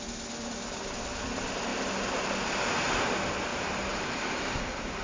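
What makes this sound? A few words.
ocean surf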